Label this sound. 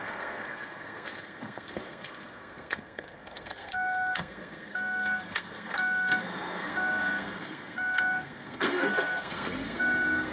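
car engine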